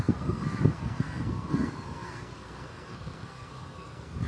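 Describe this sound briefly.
Crows cawing in short runs of repeated calls.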